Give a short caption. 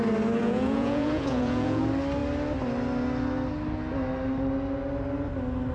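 An engine idling.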